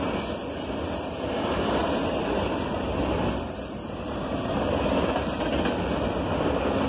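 Norfolk Southern double-stack intermodal well cars rolling past at speed: a steady rumble and rush of steel wheels on rail, easing briefly about halfway through.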